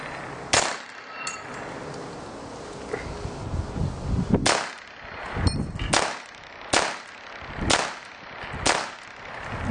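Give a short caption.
A Ruger SR-22 .22 LR pistol firing about nine shots at an uneven pace, each a sharp crack, with metallic clangs as bullets strike steel plate targets.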